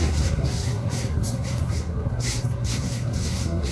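Felt-tip marker writing on flip-chart paper: a run of short strokes as a word is written, over a low steady hum.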